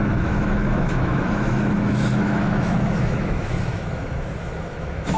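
MTR M-train electric multiple unit running in and braking to a stop, its low rumble and hum dying away. Just before the end, a two-note chime begins as the train comes to rest at the platform.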